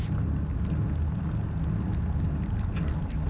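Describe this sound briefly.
Wind buffeting a GoPro Hero 9 action camera's microphone on a road bike climbing a wet road in the rain.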